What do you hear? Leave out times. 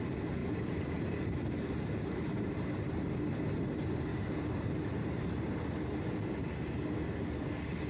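Garib Rath Express passenger train running at speed, heard close beside the coach: a steady rumble of wheels on rail mixed with rushing air.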